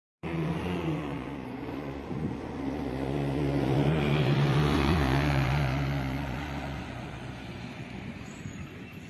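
A minibus engine driving past, swelling to loudest about halfway through and then fading away.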